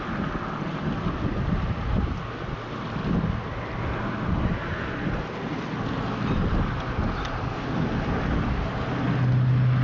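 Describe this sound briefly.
Wind buffeting the microphone above open water.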